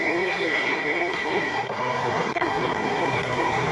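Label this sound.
air horn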